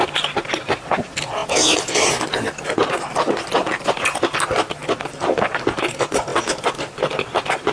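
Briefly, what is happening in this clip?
Close-miked chewing and wet mouth sounds of someone eating lobster meat, a steady run of small clicks, with a few louder bursts of the gloved hands handling the lobster shell along the way.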